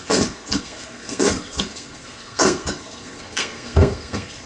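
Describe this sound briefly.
Scattered clicks and knocks from a plastic squeeze bottle of barbecue sauce being handled and squeezed into a sauce bowl. The loudest sound is a dull thump late on, as the bottle is set down on the counter.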